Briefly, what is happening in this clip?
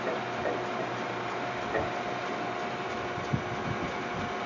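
Large metal lathe running, its four-jaw chuck spinning a small engine crankshaft, a steady whirring noise with a steady whine and a few faint light ticks.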